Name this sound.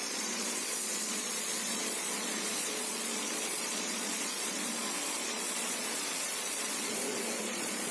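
power tool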